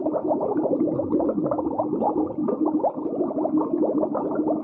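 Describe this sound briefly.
Muffled underwater bubbling: a dense, steady stream of bubbles with a low hum underneath.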